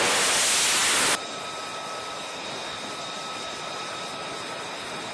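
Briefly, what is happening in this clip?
F-35C fighter's jet engine running at high power with a whine.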